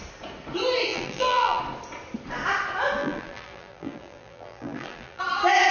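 A person talking in short phrases with pauses between them.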